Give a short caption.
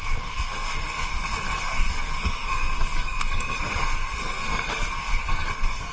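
Mountain bike descending a dirt forest trail: constant tyre and trail rumble with wind on the microphone, over a steady high-pitched whine.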